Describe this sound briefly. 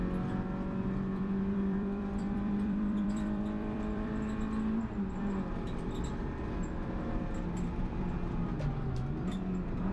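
Renault Clio Sport 182's four-cylinder engine at full throttle, heard from inside the cabin.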